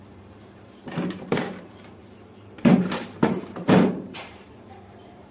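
Airsoft pistol frame and parts knocking and clattering on a wooden tabletop as they are handled and set down. Two knocks come about a second in, then a louder run of about four knocks between two and a half and four seconds in.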